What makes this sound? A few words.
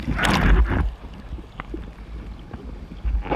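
water splashing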